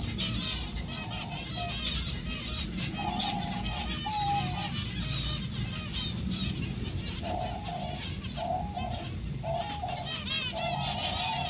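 A busy chorus of zebra finches chirping throughout, with short flat coos of diamond doves repeated in pairs and runs, over a low steady background rumble.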